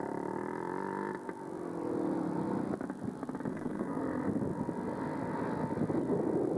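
Motor vehicle engine running while driving, its pitch rising and falling with changes in speed, over steady road and traffic noise.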